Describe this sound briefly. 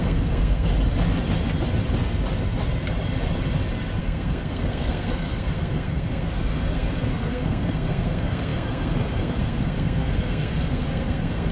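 Freight train of covered hopper cars rolling past: a steady, continuous rumble of steel wheels on the rails.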